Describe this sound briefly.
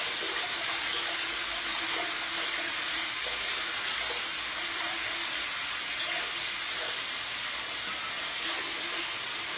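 Bidet tap running steadily, its stream splashing into the ceramic bowl.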